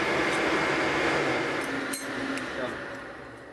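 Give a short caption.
Electric forge blower running steadily, blowing air into the coal fire with a humming whine.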